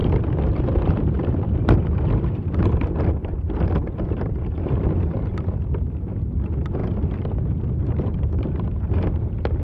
Vyžuonos, Lithuania, dried creeper plant
Contact microphone on hanging dried creeper plant
Utenos apskritis, Lietuva